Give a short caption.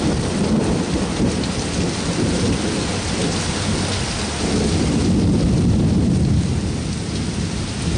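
Heavy downpour of a thunderstorm hissing on pavement, cars and roofs.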